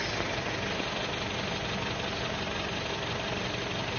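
Mitsubishi Strada Triton's common-rail diesel engine idling steadily as it warms up for the ECU's supply pump learning.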